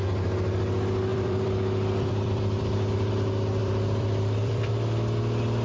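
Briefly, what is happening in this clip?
Inboard engine of an outrigger passenger boat (bangka), heard on board, running loud.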